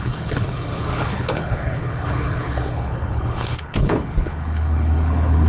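Light aircraft being handled on the ramp: a steady low rumble with a hum, and one loud thump about three and a half seconds in, as a hand meets the Cessna 182's aluminium fuselage skin.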